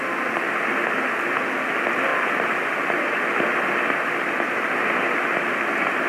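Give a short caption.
Steady hiss of AM radio static from a weather-alert radio tuned to 640 AM, with no voice or tones on it: dead air where the relayed test message should be, since the station failed to air the message.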